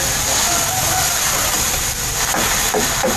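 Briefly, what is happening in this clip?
Onion, tomato and bell pepper sizzling in hot oil in a metal wok. The sizzle starts suddenly as the onion is scraped in, and a metal spatula scrapes and clinks against the pan with short clicks as the vegetables are stirred.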